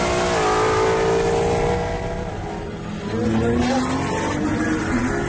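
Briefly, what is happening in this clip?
Dodge Challenger Hellcat's supercharged V8 at full throttle, heard from inside the car, with a Mustang GT racing alongside; the engine pitch climbs steadily.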